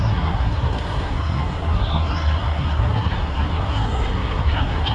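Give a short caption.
Waterfowl calling out on the lake, geese honking among them: many short calls scattered throughout, over a steady low rumble.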